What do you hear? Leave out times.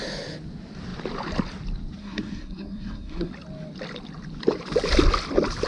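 A hooked trout thrashing in the shallows and in a landing net.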